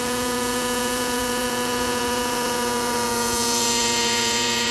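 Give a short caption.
Kyosho Concept 30 SR-X radio-controlled helicopter's glow-fuel two-stroke engine running at a steady high pitch with the rotor whirring, as the model lifts off the ground and hovers.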